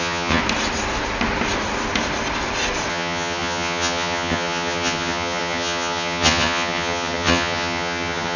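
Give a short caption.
Chalk writing on a chalkboard: faint, irregular taps and scratches as letters are written, over a steady low room hum.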